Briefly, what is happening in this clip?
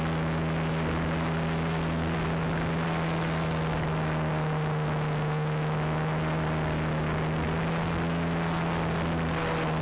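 Model airplane's motor and propeller heard loudly from a camera mounted on the plane, a steady droning hum at nearly constant pitch in cruise.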